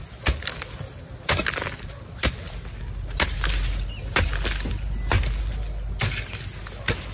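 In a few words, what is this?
hoe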